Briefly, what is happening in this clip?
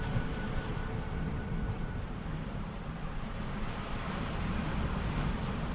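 Surf breaking and washing over lava rocks at the foot of sea cliffs, under heavy wind rumble on the microphone.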